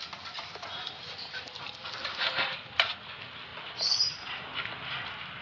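Sun bear cub eating boiled egg from a metal tray: wet chewing and smacking with small clicks against the tray, a sharp click about two and a half seconds in and a brief high-pitched sound about a second later.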